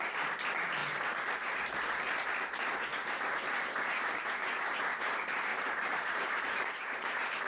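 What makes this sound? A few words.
applause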